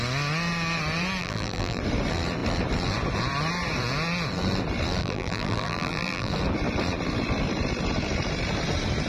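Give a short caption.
Two-stroke chainsaw cutting into the base of a teak trunk. The engine runs continuously, its pitch rising and falling repeatedly as the throttle and cutting load change.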